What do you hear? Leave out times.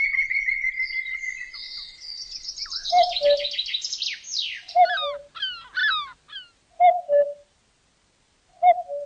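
Songbirds singing.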